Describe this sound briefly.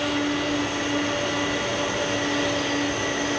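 Jet airliner engines running with a steady whine of several high tones over a broad rush.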